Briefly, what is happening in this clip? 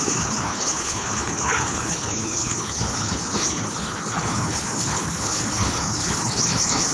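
Forest ambience: a steady, high-pitched insect chorus with short bird calls scattered through it.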